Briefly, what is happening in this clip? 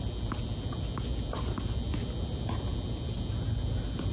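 Steady chirring of night insects, with scattered sharp knocks of tennis balls bouncing and being struck on a hard court.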